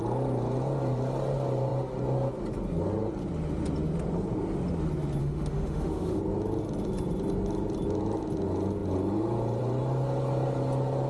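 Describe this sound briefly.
Toyota off-road competition 4x4's engine, heard from inside the cab, revving up and down repeatedly as it is driven over a trial course.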